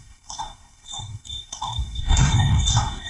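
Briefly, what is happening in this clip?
Computer mouse clicking repeatedly, a series of short, sharp clicks.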